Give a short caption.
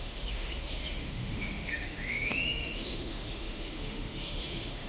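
Birds singing over a steady hiss of outdoor background noise: short repeated chirps and trills, with a few upward-sliding calls.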